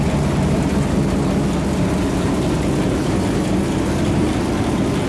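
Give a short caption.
A carbureted 434-cubic-inch small-block Chevrolet V8 with a hydraulic roller cam, running steadily at idle on an engine dyno.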